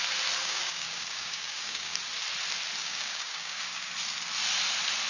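Garlic butter sizzling on a hot gas griddle as split hoagie rolls toast cut side down. The hiss is steady, and it grows louder just after the start and again near the end as more rolls go down.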